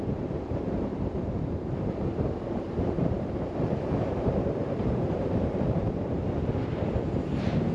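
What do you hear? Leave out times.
Heavy wind rush on the camera's microphone while riding a BMW R 1150 RS, with the bike's flat-twin boxer engine running underneath.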